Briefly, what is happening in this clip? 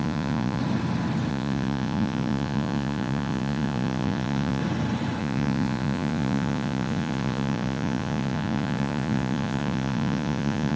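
Fire apparatus diesel engines running steadily at a fire scene, a continuous low hum from engines driving the pumps and aerial ladders.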